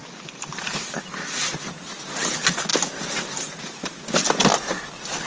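Rummaging in a car's cabin: a plastic floor trim panel and a fabric jacket being lifted and shifted, with rustling and scattered knocks and clicks, one sharp knock near the middle and a louder cluster about three-quarters through.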